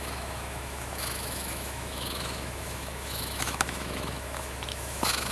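Black-and-white long-haired cat purring steadily while being stroked, a low continuous rumble, with two short clicks in the second half.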